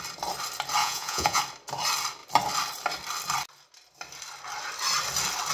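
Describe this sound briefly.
A metal spoon stirs and scrapes coffee beans around a frying pan, the beans rattling against the pan.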